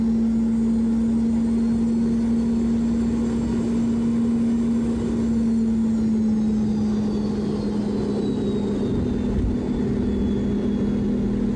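Boeing 717's Rolls-Royce BR715 turbofan heard from inside the cabin right beside the engine during landing: a loud, steady engine hum with a high whine that slides down in pitch in the second half as the aircraft comes down onto the runway and rolls out. There is a brief low rumble near the end.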